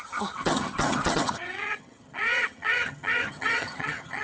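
Shotgun shots fired in quick succession about a second in, followed by a steady run of goose honks, about three a second.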